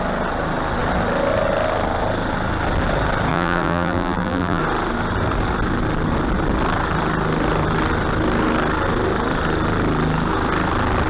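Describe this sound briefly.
Air ambulance helicopter, a Eurocopter EC135, running loud and steady as it comes in, hovers and sets down on its landing pad.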